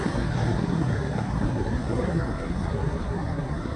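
Steady engine and road noise of a motorbike ridden slowly in traffic, an even rumble with no sudden sounds.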